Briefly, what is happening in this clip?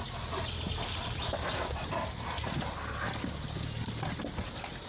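German shepherd digging in loose soil with its front paws: uneven scratching and scraping of earth, with scattered sharp ticks of clods and grit.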